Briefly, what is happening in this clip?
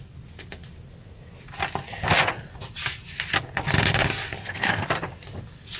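Rustling and scraping handling noises with scattered clicks, coming in short bursts.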